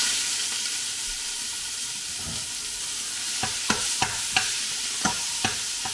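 Raw ground turkey dropped into hot olive oil in a pot, starting to sizzle all at once. From about halfway a utensil knocks against the pot about three times a second while the meat is broken up.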